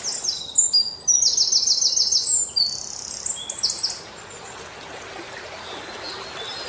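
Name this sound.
songbird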